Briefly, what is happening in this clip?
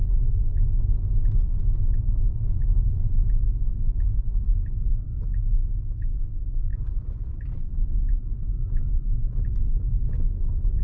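Steady low road-and-tyre rumble inside the cabin of an electric Tesla Model X driving at low speed.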